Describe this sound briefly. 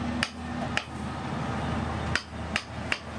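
Five sharp knocks, unevenly spaced, as a wooden handle is driven down into the hot socket of a forged steel garden tool, over a steady low hum.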